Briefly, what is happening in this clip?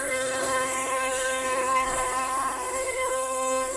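6040 CNC router spindle running a 6 mm two-flute end mill through 12 mm aluminium plate: a steady, high-pitched whine over the hiss of cutting.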